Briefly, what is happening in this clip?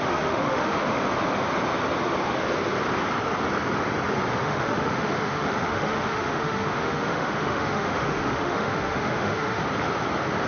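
Steady rushing of a fast river running over rocks, an even noise that holds at the same level throughout.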